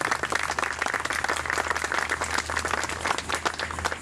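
Audience applauding, many hands clapping, thinning out near the end.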